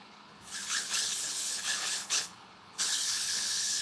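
Aerosol hairspray sprayed onto hair in two long hisses, the second starting about three seconds in.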